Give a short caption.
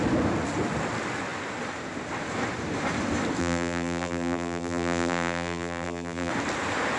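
Heavy rain pouring down in a thunderstorm: a loud, dense hiss that swells and eases.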